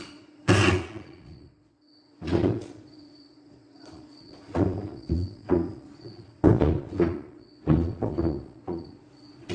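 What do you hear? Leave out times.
Wooden stringers and cross pieces knocking and thudding against a fibreglass boat hull as they are set in place: a run of irregular, loud knocks, some in quick clusters. A faint steady hum and an evenly pulsing cricket chirp run underneath.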